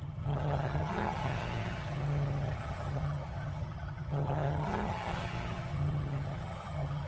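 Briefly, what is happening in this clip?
Ford Bronco 2.7L EcoBoost twin-turbo V6 running through a Borla ATAK exhaust.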